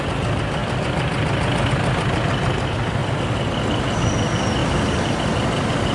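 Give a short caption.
Diesel engine of a small box truck with twin rear exhaust pipes running steadily with a low rumble.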